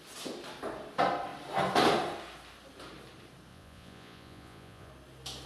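Knocks and clunks of an ophthalmic examination instrument being moved and adjusted at the patient's head. The loudest knock comes about two seconds in. After it there is a faint low hum, and a single click comes near the end.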